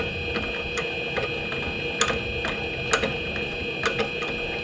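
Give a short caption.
Harbor Freight mini lathe running at low spindle speed: a steady high whine with irregular light clicks.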